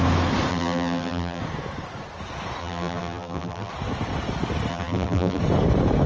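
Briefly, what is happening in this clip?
Terberg RT382 terminal tractor's diesel engine running as the tractor drives.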